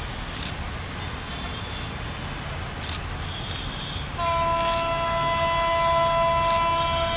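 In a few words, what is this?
train horn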